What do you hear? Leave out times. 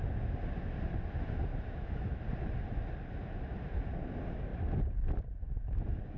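Airflow from paragliding flight rushing over the camera microphone as steady wind noise. It swells and eases in gusts, with a few brief lulls.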